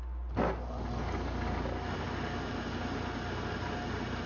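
Small bench lathe, as used for watchmaking, switched on. A sudden thump comes about half a second in, then the machine runs with a steady hiss and a faint hum.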